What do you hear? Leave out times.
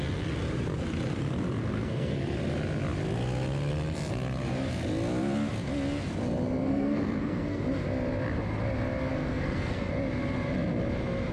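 Off-road motorcycle engine running while riding a dirt trail, its pitch rising and falling as the rider works the throttle.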